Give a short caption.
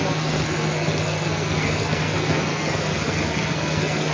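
Heavy rain falling steadily in an even hiss.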